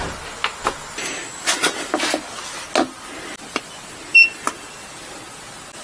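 Hard plastic clicks and knocks as a smartphone is handled and set down on the wireless charging pad of a BougeRV Flash300 portable power station; the loudest is a sharp knock about three seconds in. About a second and a half later the pad gives a single short high beep, its signal that a phone has been placed for charging.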